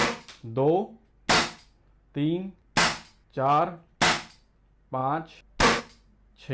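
Umarex Beretta M92A1 CO2 blowback air pistol firing .177 pellets, five sharp cracks about a second and a half apart. A voice speaks briefly between the shots.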